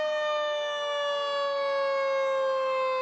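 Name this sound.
siren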